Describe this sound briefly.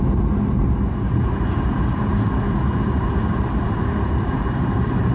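Boeing 737 MAX 8 cabin noise on the ground: a steady low rumble from the CFM LEAP-1B engines at low power, with a faint steady whine above it.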